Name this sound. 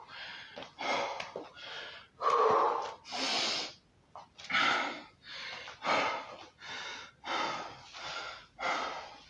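breathing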